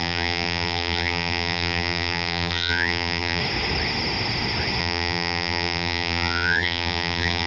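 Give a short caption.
Outdoor night-style animal chorus: a steady high-pitched insect drone.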